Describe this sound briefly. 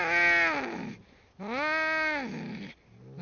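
Two domestic cats in a fight standoff yowling at each other: long caterwauls that rise and fall in pitch, about four in a row with short breaks.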